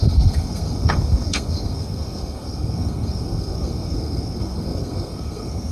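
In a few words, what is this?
thunder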